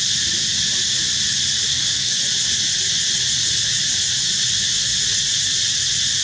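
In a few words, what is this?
insects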